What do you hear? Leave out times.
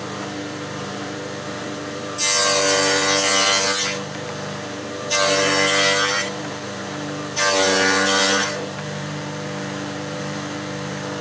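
Spindle moulder (wood shaper) running with a steady hum.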